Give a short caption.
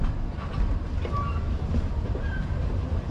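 Airport moving walkway running underfoot.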